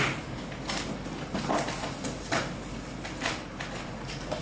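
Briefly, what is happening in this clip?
A permanent marker writing on the lid of a plastic food container.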